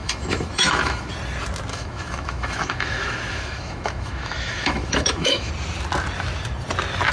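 Sharp metal clanks and clinks of a steel flat bar and a bench vise as the bar is worked in the vise jaws and the vise handle is turned: one loud clank about half a second in, a quick run of clinks about four and a half seconds in, and a few lighter taps near the end.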